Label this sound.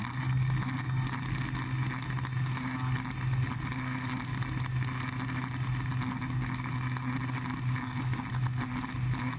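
RC plane motor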